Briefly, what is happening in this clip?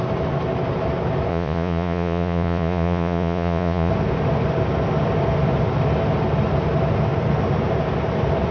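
Kenworth W900L semi truck running steadily down the highway: constant engine drone and road rumble with a steady hum.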